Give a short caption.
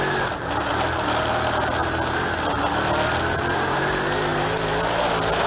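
Dirt-track race car's engine at racing speed, heard from inside the cockpit, its pitch rising and falling with the throttle through the turns.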